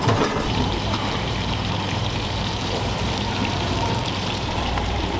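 Water running steadily, an even rush like a tap left on.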